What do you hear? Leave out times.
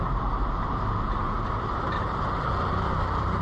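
Steady noise of road traffic and vehicle engines running.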